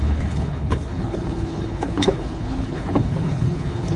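Restaurant table ambience: a steady low rumble with a few light clinks of tableware.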